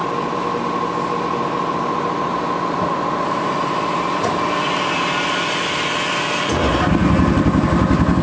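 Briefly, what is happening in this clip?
Industrial laminating machine starting up and running, with a steady hum and a held whine.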